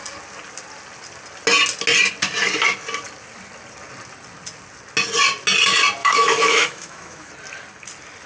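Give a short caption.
A steel ladle stirring and scraping thick sarson ka saag (mustard-greens purée) in a kadai, in several short bouts, over a steady low sizzle of the onion tadka frying underneath.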